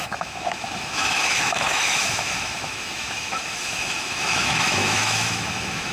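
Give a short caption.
Boat motor running steadily as the boat pitches through rough, choppy sea.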